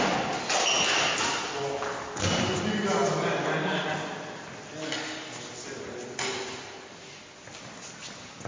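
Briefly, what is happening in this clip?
Badminton rally: sharp racket strikes on the shuttlecock, brief shoe squeaks on the hall floor and players' calls, all echoing in a large sports hall.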